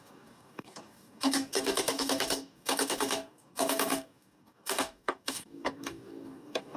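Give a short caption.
Power tool run in three bursts of rapid, even clatter over a steady hum.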